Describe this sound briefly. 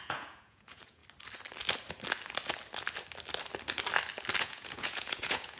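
Thin plastic piping bag crinkling and tearing as it is peeled off a wad of slime.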